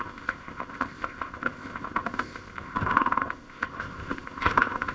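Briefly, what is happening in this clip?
Small waves slapping against the hull of a small boat, an irregular run of small knocks and splashes over a steady wash of water and wind.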